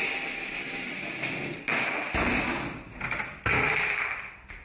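Parts of a homemade chain-reaction (Rube Goldberg) machine going off one after another: a run of sudden knocks and clattering, each fading out. The loudest knocks come about two seconds in and again near four seconds.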